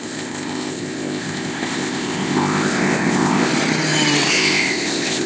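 Comer 60 cc single-cylinder two-stroke kart engines running at speed. One kart grows louder as it passes close about three and a half seconds in, and its high whine drops in pitch as it goes by.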